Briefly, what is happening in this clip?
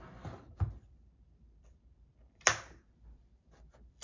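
Em1 microscope's hard plastic carrying case being handled: a short scrape and a dull thump as it is laid flat.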